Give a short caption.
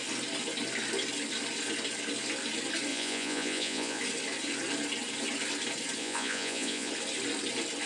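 Water running steadily from a tap, an even rushing that goes on without a break.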